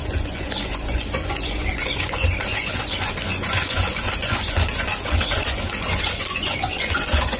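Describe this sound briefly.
Wire whisk beating egg batter in a glass bowl.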